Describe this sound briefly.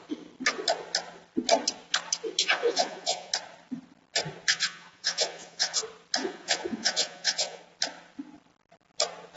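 Computer mouse clicking.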